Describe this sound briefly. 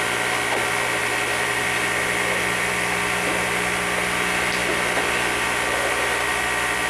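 Steady electrical hum, with a few faint short clicks scattered through it.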